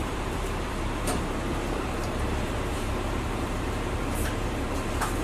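Steady low rumble of an idling diesel train at the platform, with faint crowd noise in the background.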